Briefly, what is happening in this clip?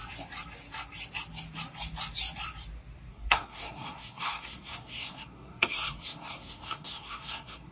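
Metal spoon stirring granulated sugar into vinegar and water in a nonstick pan, scraping over the undissolved sugar crystals on the pan bottom in quick repeated strokes.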